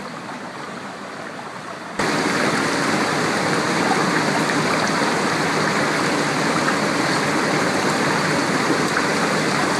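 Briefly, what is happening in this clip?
Stream water rushing and tumbling over rocks, a steady noise.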